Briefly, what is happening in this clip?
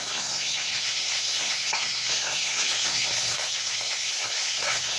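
Dried red chillies, bay leaves and whole garam masala sizzling in hot refined oil in a kadai: a steady hiss, with a few light scrapes and taps of the metal spatula.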